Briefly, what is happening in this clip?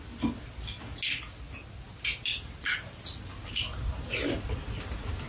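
Metal spoons and chopsticks clinking and scraping against ceramic bowls during a meal, a string of separate light clicks.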